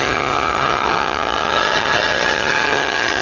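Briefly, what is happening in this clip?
Radio-controlled float-plane model's engine and propeller in flight, running steadily with its pitch shifting up and down.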